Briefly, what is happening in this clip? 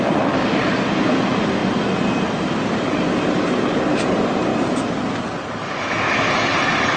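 Boeing 747-400 turbofan engines running as the airliner taxis: a steady, loud jet noise with a faint whine.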